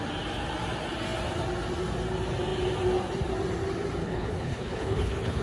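JR Sobu Line local electric train pulling out of the station, its traction motors giving a whine that rises steadily in pitch as it gathers speed, over the rumble of its wheels on the rails.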